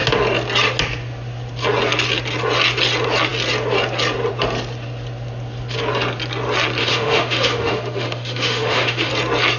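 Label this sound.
spoon stirring pot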